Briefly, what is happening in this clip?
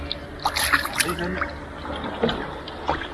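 Water lapping and splashing against a wooden canoe.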